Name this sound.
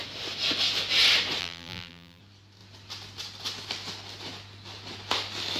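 cardboard packaging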